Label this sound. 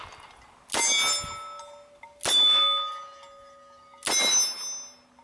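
revolver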